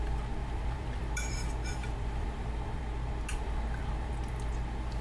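Eating utensils clinking against a food container or plate a few times, twice clearly: a ringing clink about one and a half seconds in and a sharp tap about three and a half seconds in. A steady low hum runs underneath.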